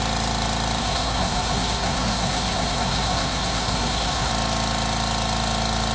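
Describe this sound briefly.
California Air Tools 8-gallon quiet air compressor running steadily as it fills its tank, the motor and pump holding an even hum while pressure builds toward cut-off.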